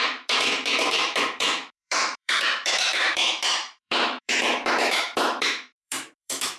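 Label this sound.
magnetic balls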